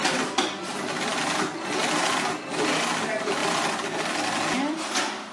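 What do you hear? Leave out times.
A leather clicker cutting press runs with a steady machine hum.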